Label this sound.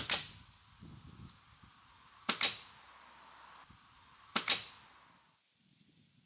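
nail gun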